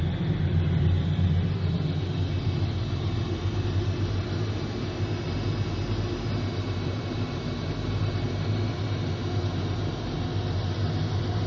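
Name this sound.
engine rumble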